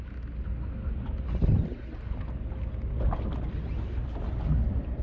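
Wind buffeting the action camera's microphone over choppy water lapping against a small boat, with a few dull knocks.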